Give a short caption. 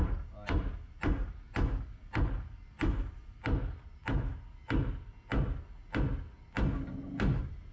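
Electric circular saw cutting through a wooden block.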